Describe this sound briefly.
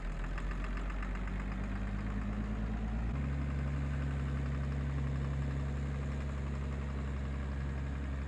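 New Holland tractor's diesel engine running steadily as the tractor moves slowly across a field pulling an implement.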